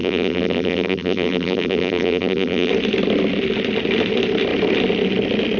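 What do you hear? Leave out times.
Home-made 12-volt DC motor running: a wound armature spinning on a bolt and ball bearing, with hand-held wire brushes rubbing on the commutator and giving a rapid rattle over the whirr.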